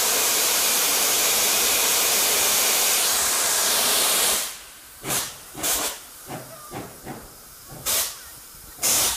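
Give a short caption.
NSWGR 59 class steam locomotive 5917 starting away.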